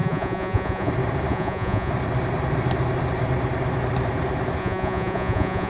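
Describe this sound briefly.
Mercedes-Benz Actros truck diesel engine idling steadily, heard from inside the cab. A few faint clicks, about three, from the dashboard buttons being pressed.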